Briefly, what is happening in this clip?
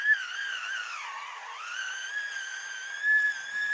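High-pitched electric motor whine from a single-motor 3500 W electric skateboard driven on grass.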